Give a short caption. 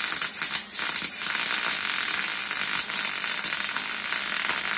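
Arc welding a bead on galvanized Unistrut steel channel.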